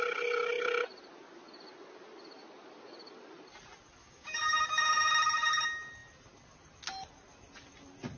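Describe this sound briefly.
Telephone ringing heard over the line as a call goes unanswered.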